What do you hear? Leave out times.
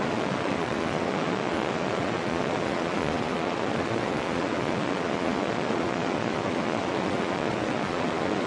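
Steady, even rush of running stream water.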